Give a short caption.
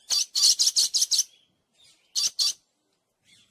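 Dusky lories calling.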